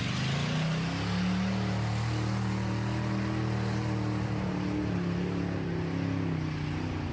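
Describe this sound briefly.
Motor vehicle engine under throttle.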